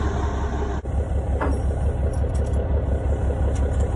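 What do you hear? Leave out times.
Dump truck's diesel engine idling, a steady low rumble.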